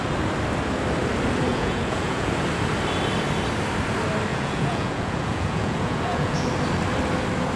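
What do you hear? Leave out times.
Steady city street traffic noise with faint background voices.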